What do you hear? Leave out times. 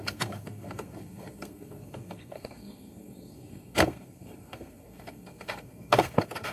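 Hands and a tool working loose the plastic front mudguard's fixings on a motorcycle, giving small scattered clicks and rattles.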